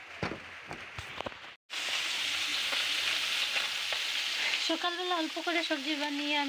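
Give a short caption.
Food frying in hot oil in a pan.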